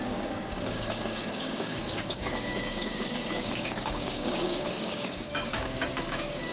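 Spring onion doughnut batter sizzling in hot oil in a wok as fresh pieces go in, the hiss swelling about half a second in and easing a little near the end, with a few light clicks.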